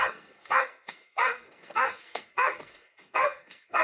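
Dog barking over and over at a skunk, about seven loud, sharp barks evenly spaced, roughly one every half second or so.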